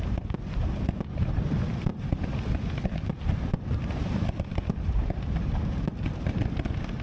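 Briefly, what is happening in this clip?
Aerial fireworks display by Pirotecnia Valenciana: a dense, unbroken barrage of bangs and crackle with a constant low rumble.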